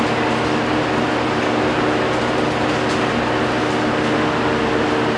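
Canarm Catalyst ceiling fan motor running on low in reverse, a steady hum with several tones over the rush of the blades. The owner puts its failure to reach full speed down to a bad capacitor.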